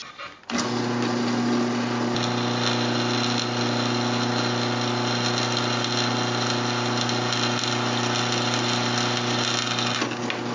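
Drill press running steadily, its bit drilling holes through the steel tang of a Damascus katana blade. The motor starts about half a second in with a steady hum, and a higher tone joins about two and a half seconds in.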